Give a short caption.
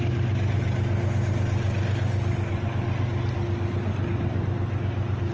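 Amtrak P32 locomotive pulling the Lake Shore Limited out of the station: a loud, steady low drone.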